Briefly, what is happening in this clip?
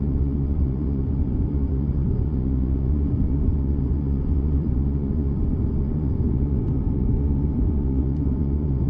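Airbus A220-300 cabin noise in flight: the steady rumble of its Pratt & Whitney PW1500G geared turbofans and the airflow, heard from a window seat beside the engine.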